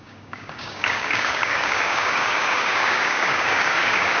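Audience applauding: a few scattered claps about half a second in, then full, steady applause from about a second in.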